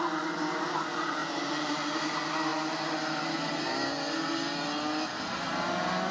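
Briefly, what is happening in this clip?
Racing kart engine heard from an onboard camera, revving up through the gears with a rising pitch, holding high.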